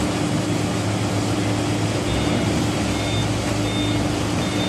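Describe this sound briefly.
Two-side veneer grinding machine running steadily as veneer sheets are fed through it: a dense, even grinding noise with a constant hum underneath. Faint short high beeps come now and then.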